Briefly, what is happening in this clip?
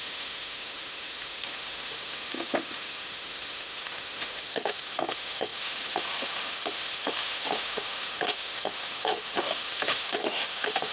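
Chopped garlic, onion and sliced long chili sizzling in hot oil in a nonstick frying pan, with a metal ladle stirring and scraping, knocking against the pan.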